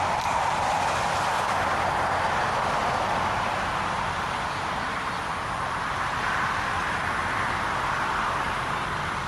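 Steady motor vehicle noise: a low engine hum with passing traffic swelling and fading over it, about half a second in and again later.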